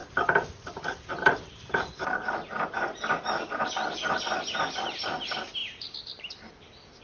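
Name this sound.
kitchen utensils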